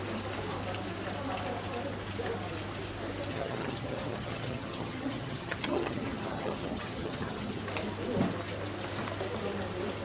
gamla linköping, veranda, rain, house martins
Linköping, Sweden